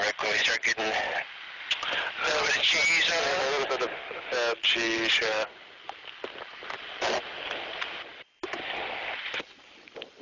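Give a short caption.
Voices over a radio or intercom link, switching on and off abruptly in several short stretches.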